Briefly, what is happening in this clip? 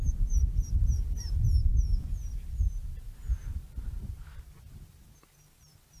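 African wild dogs squeaking to each other.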